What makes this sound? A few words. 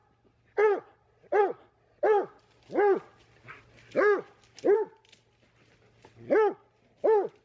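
dog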